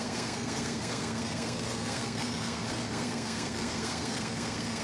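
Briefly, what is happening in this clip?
Race-built Chevrolet Camaro V8 with two four-barrel carburetors, running loudly and steadily.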